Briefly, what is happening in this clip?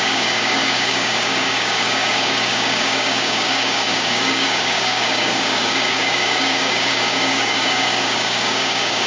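Small metal lathe running steadily, a steel tube part spinning in its four-jaw chuck, giving a steady hum with several fixed tones. An abrasive pad is rubbed against the spinning part to polish it.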